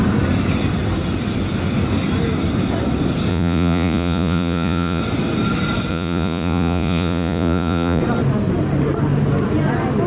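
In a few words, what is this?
tram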